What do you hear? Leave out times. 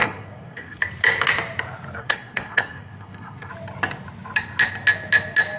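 Metal spoon stirring coffee into milk in a glass mug, clinking against the glass.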